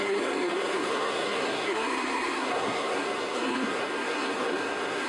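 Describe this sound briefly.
Home espresso machine's pump buzzing steadily as it pushes hot water through the coffee grounds to extract a shot.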